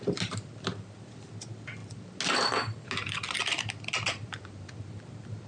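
Painting tools being handled on a hard work table. A few light clicks come first, then about two seconds of scraping, clattering noise that starts about two seconds in, is loudest at its start and thins out into ticks.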